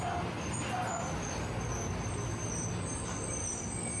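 Tokyo Metro Marunouchi Line 2000-series subway train pulling into the station and braking, a steady rumble of the cars rolling past the platform. Thin high squeals sound over it as it slows.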